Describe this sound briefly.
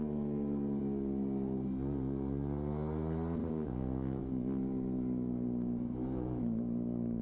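Bajaj Pulsar NS200's single-cylinder engine running under way. Its pitch rises and falls several times.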